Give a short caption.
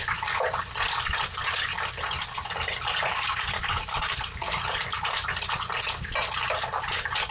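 Crumbled tofu sizzling and crackling in a hot frying pan: a steady hiss with many small crackles, the sound of the tofu frying on its way to browning.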